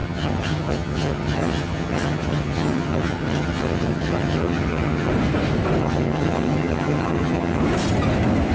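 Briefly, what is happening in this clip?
A steam-hauled passenger train passing close by.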